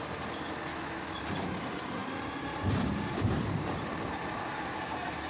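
Automated side-loader garbage truck running while its hydraulic arm holds a trash cart upturned over the hopper to empty it. A couple of heavier thumps come about three seconds in.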